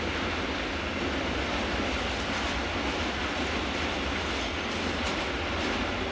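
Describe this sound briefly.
Freight train of hopper wagons rolling past at steady speed: a loud, even noise of steel wheels running on the rails.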